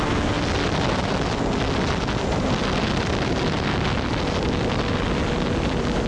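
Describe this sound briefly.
Heavy wind noise buffeting the microphone of a riding motorcycle.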